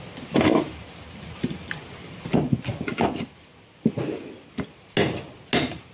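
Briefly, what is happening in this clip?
A long hand blade chopping and shaving a wooden stick on a block: a string of sharp knocks and scrapes.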